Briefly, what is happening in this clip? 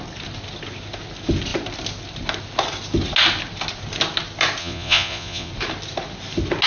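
Sauce squeeze bottles spurting and spattering onto a turning cylinder of frozen ice cream, with drips tapping below.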